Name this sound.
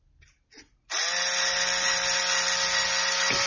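electric motor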